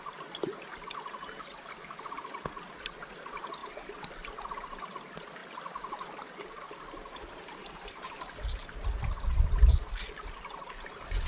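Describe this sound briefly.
Shallow river water trickling and splashing.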